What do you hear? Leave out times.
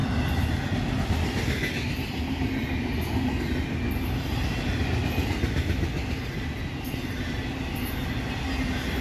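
Florida East Coast Railway intermodal freight cars rolling past at close range: a steady, loud rumble of steel wheels on rail with rhythmic clickety-clack over the rail joints, and a faint, thin wheel squeal coming and going.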